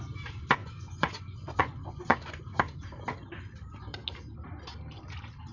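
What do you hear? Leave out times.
Cleaver chopping a carrot on a chopping board.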